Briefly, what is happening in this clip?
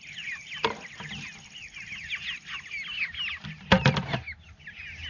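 A flock of 4-week-old meat chickens peeping and cheeping continuously in short falling calls, upset because their feed is late.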